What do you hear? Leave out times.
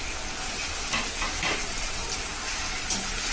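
Chopped onion, tomato, capsicum and herbs sizzling in hot oil in a kadhai as they are stirred with a slotted spoon.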